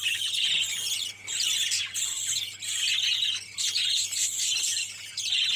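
Budgerigars chattering and chirping, a steady high-pitched twittering with brief dips.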